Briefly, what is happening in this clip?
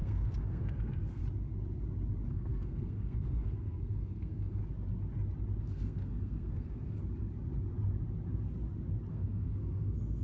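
Steady low rumble of a car's engine and tyres heard from inside the cabin while driving.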